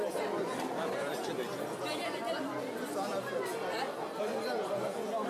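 Crowd chatter: many people's voices talking at once, overlapping into a steady babble with no single clear speaker.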